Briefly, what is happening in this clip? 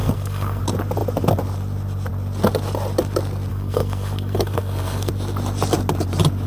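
Veloped walker's frame and wheels scraping and knocking against packed snow and a car's rear bumper as it is handled at the car's boot, with irregular clatters throughout.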